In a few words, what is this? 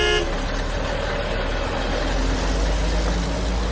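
truck horn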